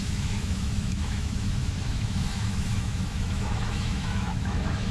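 Vegetables sizzling as they fry in hot fat in a pan, a steady hiss over a constant low hum.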